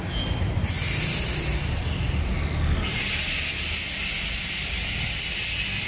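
A steady hiss over a low street-traffic rumble; the hiss starts suddenly about half a second in and grows much louder about two and a half seconds in.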